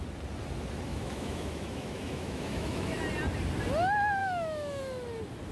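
Ocean waves surging and breaking against rocks, building to their loudest about four seconds in, where a person lets out one long exclamation that falls in pitch.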